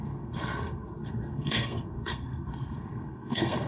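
Three sharp clicks or knocks of kitchen utensils at the counter, the middle one softer, with a brief soft rustle about half a second in.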